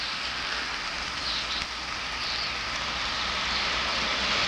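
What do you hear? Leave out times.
InterCity train hauled by DB class 120 and class 101 electric locomotives passing at about 200 km/h. A rush of wheels on rail and air grows steadily louder as it approaches.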